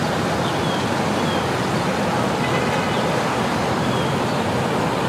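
Steady outdoor background noise, an even rushing wash like wind or distant traffic, with a few faint, short high chirps scattered through it.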